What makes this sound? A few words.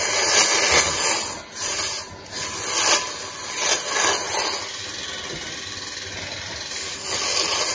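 pan scrubbing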